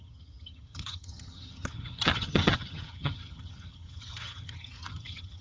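Scattered crunches and scrapes of hands working in wet sandy soil around the pipes of a dug fish hole, the loudest cluster about two seconds in.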